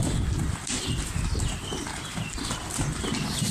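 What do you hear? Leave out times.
Hoofbeats of a ridden horse moving through deep sand, heard as a run of dull low thuds.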